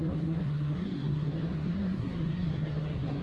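Engine of the vehicle being ridden in, running with a steady low hum as it moves slowly, heard from on board, with road noise.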